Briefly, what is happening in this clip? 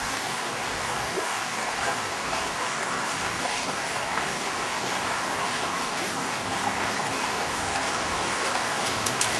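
Shallow river flowing and rippling steadily around a wading angler, with a few brief faint clicks now and then.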